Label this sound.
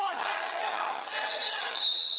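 whistle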